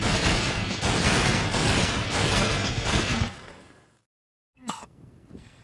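Loud, sustained rapid gunfire like a machine-gun burst, lasting about three and a half seconds and then fading away. About a second later comes one short, sharp report, then low background noise.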